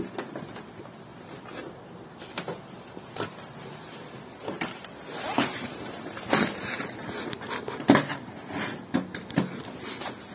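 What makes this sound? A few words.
kitten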